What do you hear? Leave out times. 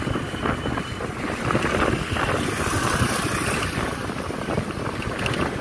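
Wind rushing over the microphone with steady road noise from a vehicle moving across a bridge.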